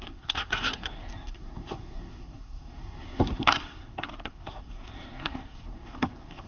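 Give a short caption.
Screwdriver backing out the small screws that hold the coil cover on a Chevy small-block's HEI distributor cap: scattered clicks, scrapes and little rattles of the tool and screws against the cap, over a steady low hum.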